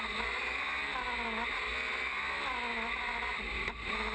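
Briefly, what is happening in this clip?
Single-seater race car's engine heard from on board, its pitch climbing under acceleration and dropping back again and again as the car accelerates and slows through the corners.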